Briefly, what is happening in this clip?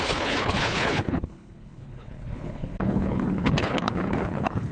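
Road noise from a moving vehicle, with wind buffeting the microphone.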